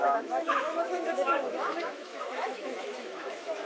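Indistinct conversation: people talking near the microphone, with no clear words.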